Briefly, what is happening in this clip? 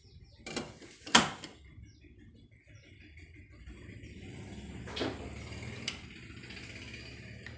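A steel mortise lock body being handled against a wooden door: a few sharp clicks and knocks of metal on wood.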